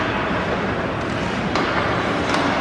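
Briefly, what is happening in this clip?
Ice hockey arena sound during live play: a steady wash of rink noise from skates on the ice, with a few sharp clicks of sticks and puck.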